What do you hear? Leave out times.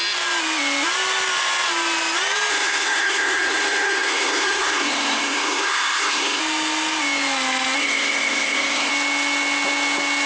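Truck-mounted crane's engine and hydraulic pump whining steadily while lifting roof trusses.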